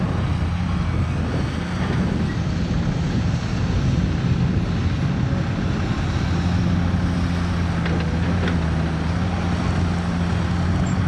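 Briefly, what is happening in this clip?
Heavy diesel engines of an excavator and dump trucks running steadily at work.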